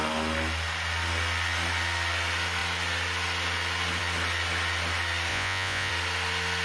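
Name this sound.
electric drill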